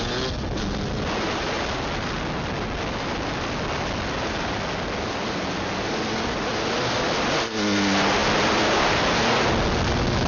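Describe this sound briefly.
Suzuki RM250 two-stroke motocross engine revving up and down again and again as the bike rides, its pitch rising and falling several times.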